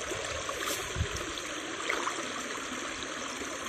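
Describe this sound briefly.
Steady trickle of water running through a shallow channel between flooded rice paddies.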